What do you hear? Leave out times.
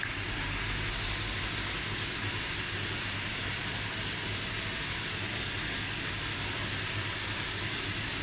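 Steady background hum and hiss, even throughout.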